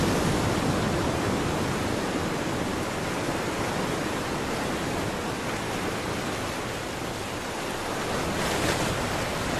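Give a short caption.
Ocean waves breaking in a continuous wash of surf that swells and ebbs.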